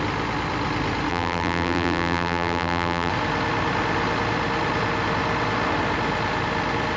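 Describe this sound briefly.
Scania 124G 420 hooklift truck's engine running steadily while the hydraulic hook arm swings out and up.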